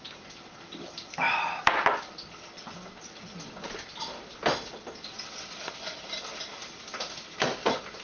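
Metal pots, pans and utensils being handled on a stovetop: several sharp clinks and knocks spread out over low background noise, with a brief scraping rasp before the first clink.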